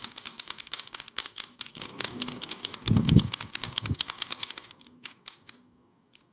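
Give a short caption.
Small metal massage tools, a pin and a pen, clicked and tapped together close to the microphone.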